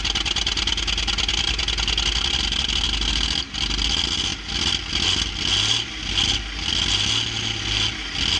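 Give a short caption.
Allis-Chalmers 345's engine running just after a cold start, heard close to its exhaust stack. It runs steadily.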